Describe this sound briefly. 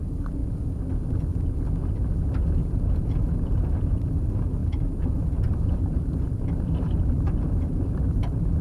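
Vehicle driving on a gravel dirt road, heard from inside the cabin: a steady low rumble of tyres and engine, with scattered light ticks from gravel or rattles.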